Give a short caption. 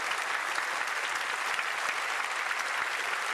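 Concert hall audience applauding: a few scattered claps.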